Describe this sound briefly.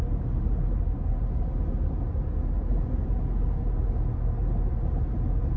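Ford F-150's 5.0 V8 with a Corsa Extreme exhaust cruising at freeway speed, heard from inside the cab: a steady low rumble of exhaust and road noise, without drone.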